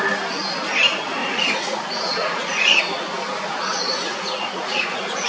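Short, high bird chirps, repeated one or two a second, faint over a low steady background hum.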